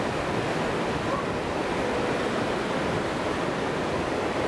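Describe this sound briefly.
Fast mountain creek rushing over rapids in a narrow rock canyon: a loud, steady roar of white water.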